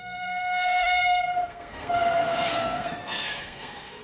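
Indian Railways train horn giving two long blasts, the second starting about two seconds in, with the rushing noise of a moving train under the second half.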